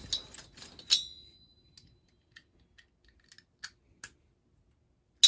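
Small steel nut and lock washer clicking against a socket and the engine's cylinder-head studs as they are pushed on by hand. A cluster of clicks comes with a short ringing clink about half a second in, then a few faint ticks, then a sharp ringing metallic clink near the end.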